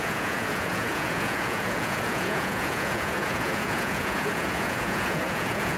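Pea-sized hail and rain drumming on a metal RV cover, heard from underneath as a steady, dense noise that drowns out the hail landing on the ground.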